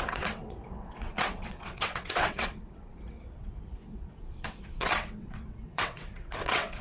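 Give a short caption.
Plastic Lego bricks of a brick-built FAMAS rifle clicking and clacking as the gun is handled at the grip and magazine: scattered sharp clicks in small clusters.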